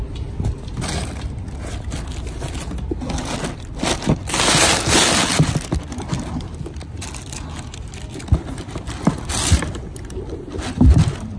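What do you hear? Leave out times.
Tissue paper rustling and crinkling in a cardboard shoebox as a pair of suede hiking boots is unpacked and handled, with scattered knocks and bumps from the box and boots.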